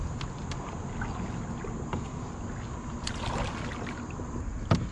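Hooked smallmouth bass swirling and splashing in the water beside a canoe as it is played in, over a steady rumble of wind on the microphone. Scattered light clicks, and one sharp knock about five seconds in.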